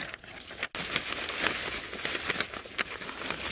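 Sheet of newspaper crinkling and rustling in the hands as it is folded around a plastic-bagged fruit, a dense run of small crackles.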